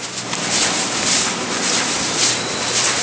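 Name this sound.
footsteps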